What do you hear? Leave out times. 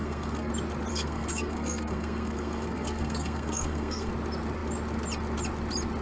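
Outdoor AC condensing unit running with a steady low hum, with many short, irregular high-pitched chirps and ticks scattered over it.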